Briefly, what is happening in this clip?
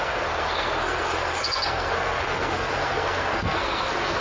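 A river flowing steadily, a constant rush of water, with a few short high chirps scattered through it.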